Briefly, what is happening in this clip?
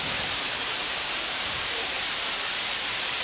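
Thin waterfall spilling over a rock ledge and splashing onto stone below, heard close up: a loud, steady hiss of falling water.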